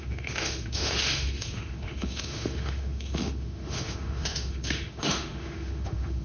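Kittens crunching dry kibble: faint, irregular small crunches and clicks of chewing, with one louder crunch about five seconds in.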